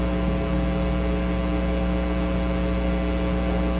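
Steady electrical mains hum with several higher tones above it, unchanging throughout, and no other sound.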